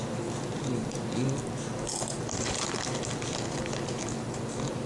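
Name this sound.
chip bag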